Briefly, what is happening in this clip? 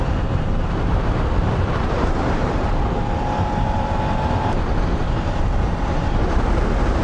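Cagiva Gran Canyon 900's air-cooled V-twin running at road speed, its note wavering slightly up and down, under heavy wind rush on the bike-mounted microphone.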